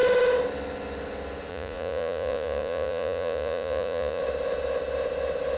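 Milling cutter on a long-overhang, undampened tool holder cutting with vibration chatter, a loud ringing tone with overtones. The tone breaks off about half a second in and comes back steadier about one and a half seconds in, over a pulsing low rumble. The chatter is the sign of tool vibration from the long overhang.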